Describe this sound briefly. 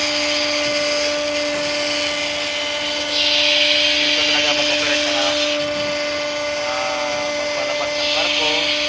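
Ship's hydraulic deck winch machinery humming steadily on two low tones.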